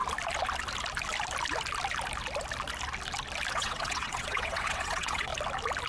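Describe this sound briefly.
A small stream of water trickling and splashing over rocks into a shallow pool. It runs steadily, with many small splashes and dribbles.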